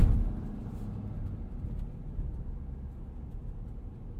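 The 6.7-litre Power Stroke turbo-diesel V8 of a 2017 Ford F-250 Super Duty, heard from inside the cab, running with a steady low drone while the truck moves slowly. There is a single thump about a quarter of a second in.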